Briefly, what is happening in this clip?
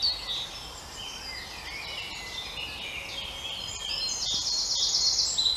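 Woodland birdsong: several songbirds singing over one another in quick high chirps and fast trills.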